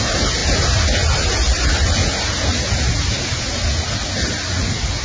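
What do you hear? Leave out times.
Steady noise: an even hiss over a low rumble, with no distinct bird calls standing out.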